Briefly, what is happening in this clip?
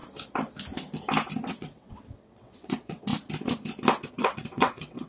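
A brush scrubbing a Nike Huarache sneaker in quick strokes, in two spells.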